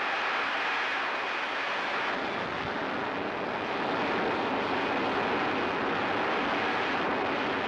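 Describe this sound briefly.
Jet airliner's engines at takeoff power: a loud, steady rushing noise with a thin high whine.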